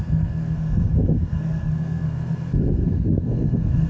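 DJI Mavic Air 2 drone's motors and propellers running close to the microphone: a steady hum with a fainter high whine over gusty rushing prop wash, which gets heavier about three seconds in.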